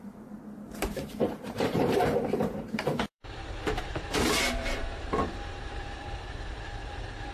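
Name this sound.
air fryer basket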